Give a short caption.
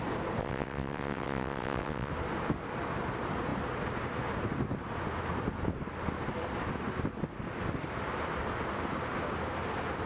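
LiAZ-677M bus's V8 petrol engine running under way, heard from inside the cabin together with wind and road noise.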